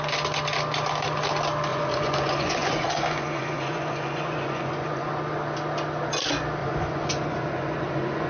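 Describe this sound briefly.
Homemade induction annealing machine running with a steady hum while freshly annealed brass rifle cases drop out of the coil and clink against a steel pan.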